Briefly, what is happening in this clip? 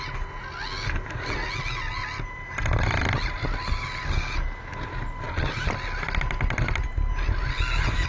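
A 1/24-scale SCX24 rock crawler climbing a steep wooden ramp, heard from on board: its small electric drive whines under constant clattering and rattling.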